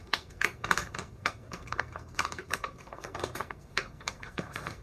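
Thin plastic backing film being peeled off a wet biocellulose sheet mask on the face: a run of irregular crackles and clicks that stops near the end.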